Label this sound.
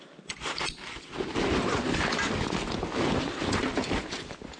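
camping gear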